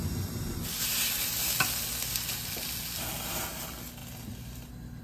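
Tomatoes sizzling in a frying pan on a gas burner, a steady hiss that fades out near the end, with a light click about two seconds in.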